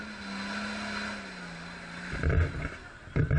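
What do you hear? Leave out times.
Off-road 4x4 SUV's engine running hard at steady revs as it drives through a mud pool with its wheels churning mud.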